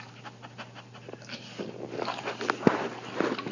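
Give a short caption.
A dog wolfing down its food from a metal bowl: irregular runs of crunching and chewing, in several louder spells with quieter gaps between.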